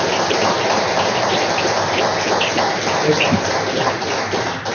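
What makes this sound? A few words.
applause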